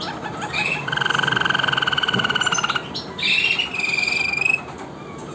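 Harz Roller canary singing: a few quick falling notes, then a long rapid rolling trill from about half a second in, and a second, higher roll a little before three and a half seconds in.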